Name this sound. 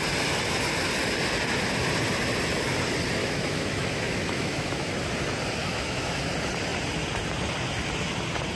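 wind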